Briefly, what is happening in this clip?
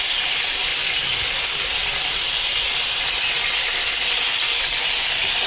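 Stuffed bell peppers sizzling steadily in hot oil in a frying pan while they are turned over with a fork.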